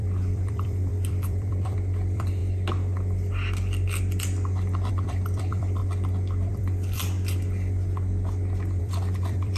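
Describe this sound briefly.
Small monkey chewing and biting cucumber, with many small wet crunches and clicks.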